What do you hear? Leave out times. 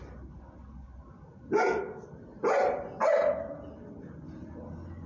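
Dog barking: five short, loud barks in three bunches.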